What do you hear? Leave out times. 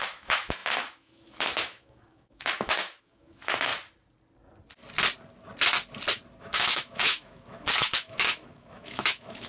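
Bubble wrap popping and crackling under the wheels of a self-balancing hoverboard, in dense bursts with short pauses between them.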